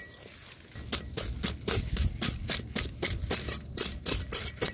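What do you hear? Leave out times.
Cleaver blade scraping the scales off a snakehead fish on a wooden chopping block.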